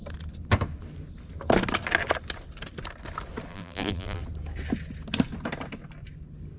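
Handling noises in a small fishing boat: scattered clicks and knocks as a caught sunfish is taken off the hook and set down, with a louder rattling clatter about two seconds in.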